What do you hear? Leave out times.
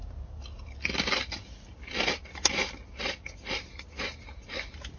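Ridged potato chip being bitten and chewed, faint crunches.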